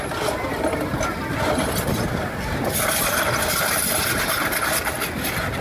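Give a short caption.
Street noise of motor traffic running and passing, with short clicks and knocks through it.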